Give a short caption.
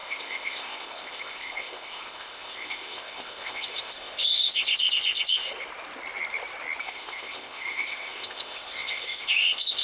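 Frogs croaking: a steady, fast-pulsing chorus throughout.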